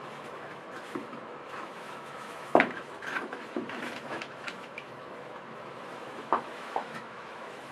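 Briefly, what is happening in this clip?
Loose bricks knocking and scraping on a stone hearth as they are handled and set in place.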